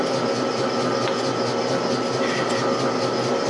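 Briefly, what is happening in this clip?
A 1967 South Bend 13-inch lathe running with its spindle turning a steel shaft: a steady mechanical whine with a few constant tones.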